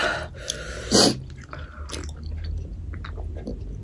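Close-miked eating sounds: mouth chewing with soft smacks and small clicks, after a couple of short hissing bursts in the first second and a half.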